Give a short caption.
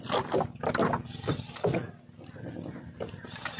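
Speed-jigging with a rod and fishing reel.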